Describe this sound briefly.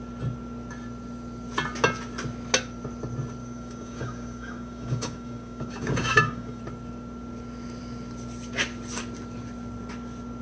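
Scattered metallic clinks and taps of manual-transmission parts (shift rails and case) being handled and fitted together.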